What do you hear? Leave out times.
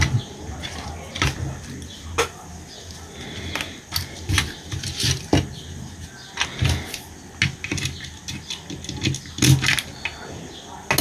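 Scattered small clicks and light knocks of plastic being handled: cable connectors unplugged from the circuit board of an IKEA VINDRIKTNING air-quality sensor and its plastic case halves set down on a work mat.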